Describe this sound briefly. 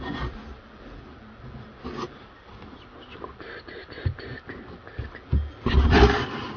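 Handling noise from aluminium extrusion rails and bagged parts being shifted in a foam-lined cardboard box: irregular scraping, rustling and sharp clicks.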